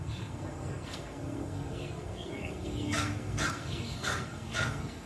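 A crow cawing four times in quick succession, about half a second apart, starting about halfway through.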